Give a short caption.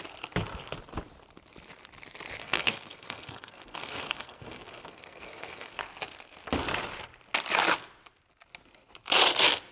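Thin plastic vacuum-bag film crinkling and rustling as it is pulled back by hand off a mold.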